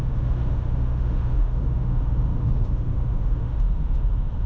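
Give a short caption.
A vehicle driving at a steady cruising speed: a constant low rumble of engine and tyres on the road.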